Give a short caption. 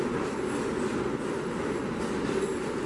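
R32 subway train pulling into an underground station and rumbling past, its wheels clacking over the rail joints.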